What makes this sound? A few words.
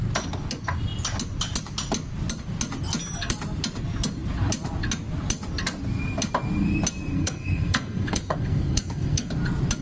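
wrench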